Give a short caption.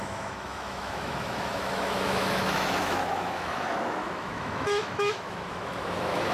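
Heavy Scania trucks driving past one after another.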